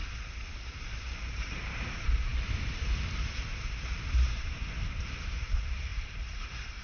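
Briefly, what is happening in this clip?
Wind rushing over the microphone and water hissing under a kiteboard planing across choppy water.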